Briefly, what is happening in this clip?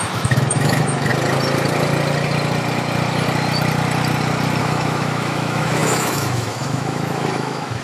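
A motor vehicle engine running continuously.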